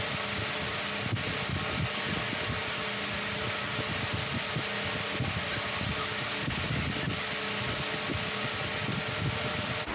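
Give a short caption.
Steady whir of an electric pedestal fan running, with a faint hum in it, and scattered small clicks and taps throughout.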